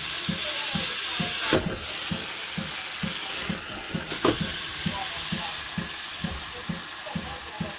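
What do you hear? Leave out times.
Sucuk slices sizzling in hot oil in a frying pan, a steady hiss.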